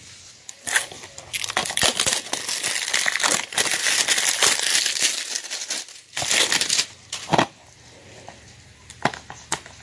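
Plastic shrink wrap on a DVD case being picked at and torn open, a crinkling, crackling sound broken by sharp clicks, which mostly dies away after about seven and a half seconds.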